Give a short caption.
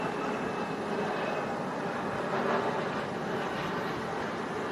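Jet airliner (C919, CFM LEAP-1C turbofans) heard from a distance while landing: a steady rush of engine noise with faint whining tones that slowly fall in pitch.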